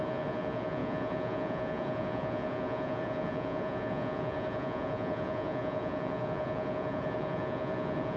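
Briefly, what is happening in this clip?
Old lathe running steadily at speed, a constant high whine over dense mechanical noise that stays even throughout.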